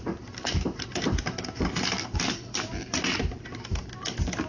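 Plastic toy train engine being handled and set on plastic track: irregular clicks and clatter of plastic on plastic.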